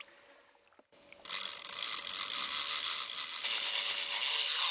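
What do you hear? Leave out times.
Baitcasting reel's ratchet clicker buzzing as line is pulled off it, the sign of a catfish taking line on a run.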